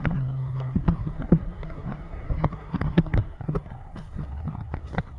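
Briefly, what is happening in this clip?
IVECO trial truck's diesel engine working under load, heard from inside the cab.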